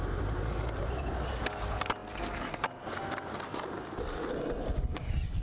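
Skateboard wheels rolling with a steady rumble, broken by several sharp clacks of the board against the ground, the loudest about two seconds in.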